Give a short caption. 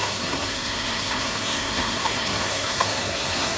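Electric circulation pump running steadily, with a motor hum over rushing, splashing water as it pumps water through hoses into a plastic tub.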